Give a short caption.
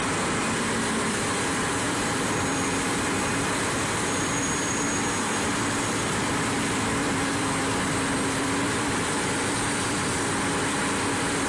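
Heavy diesel engines of asphalt paving machines, a material transfer vehicle and paver fed by a tipper semi-trailer, running loud and steady as they lay asphalt, with a continuous hum and a faint high whine.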